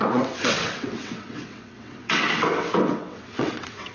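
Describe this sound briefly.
Wooden parts of a pine table frame being handled and fitted together: several sharp knocks and clatters, spread unevenly, with quieter handling between them.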